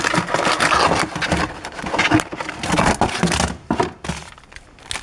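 A snack cracker box and its wrapper being handled and opened: irregular rustling and crinkling with small clicks and taps, dying down a little before the end.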